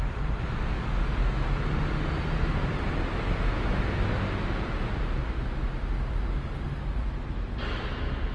cologne, tunnel, trankgasse - koeln, tunnel, trankgasse
verkehr im tunnel, mittags
soundmap nrw: